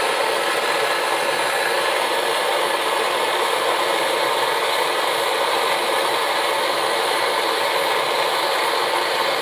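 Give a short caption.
Handheld gas blowtorch burning with a steady hiss, heating an aluminium bracket for brazing with aluminium rod.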